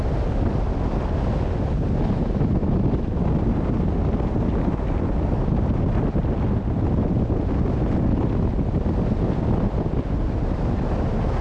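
Wind buffeting the microphone at sea, a steady low rumble with the wash of the sea under it.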